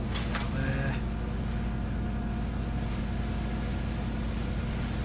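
Steady low drone of a fishing boat's engine and deck crane machinery running, with a few brief sharp sounds about half a second in.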